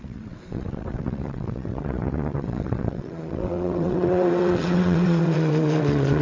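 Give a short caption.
Peugeot 106 XSi's four-cylinder petrol engine driven hard, the revs climbing and falling again and again as it works through a course of tight turns.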